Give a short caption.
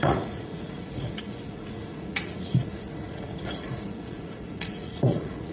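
Wooden rolling pin rolling out a thin round of dough on a hard countertop.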